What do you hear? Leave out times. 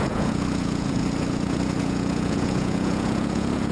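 Briggs & Stratton LO206 single-cylinder four-stroke kart engine running at racing speed, heard from on board the kart. Its pitch drops and climbs again several times as the kart slows for corners and accelerates back out.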